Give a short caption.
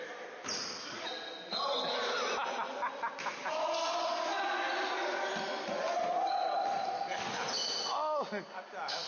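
A basketball bouncing and being dribbled on a hardwood gym floor, with a couple of brief shoe squeaks and players' voices, all echoing in a large hall.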